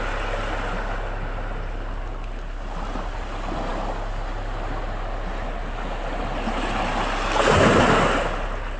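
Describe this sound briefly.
Sea waves washing on the shore in a steady surf hiss.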